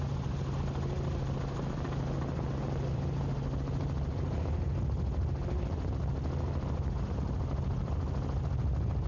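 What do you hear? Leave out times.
Helicopter in flight heard from on board: a steady engine and rotor noise with a low hum.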